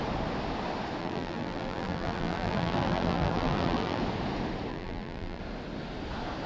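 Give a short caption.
Sea surf breaking and washing up onto a pebbly shore: a steady rush of water that swells and eases as the waves come in.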